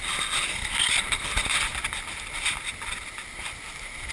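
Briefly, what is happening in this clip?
Water splashing and sloshing in shallow floodwater on a wet road, with wind buffeting the microphone.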